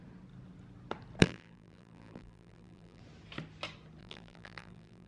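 A sharp knock about a second in, then a scattered run of light taps and clicks on a laptop keyboard near the end.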